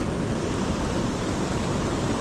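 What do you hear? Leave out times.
Ocean surf washing in over shoreline rocks.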